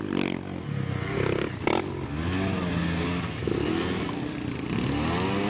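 Quad ATV engines revving up and down as the four-wheelers ride and turn on a dirt track, the pitch rising and falling several times. There is a sharp knock about one and a half seconds in.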